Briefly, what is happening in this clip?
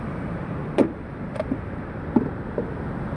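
Large knife chopping into the husk of a young green coconut.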